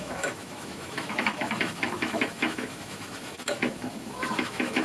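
Sun-dried cooked rice crackling in hot oil as it puffs, held in a wire-mesh strainer in a small wok: quick irregular pops in clusters, with one sharper click partway through.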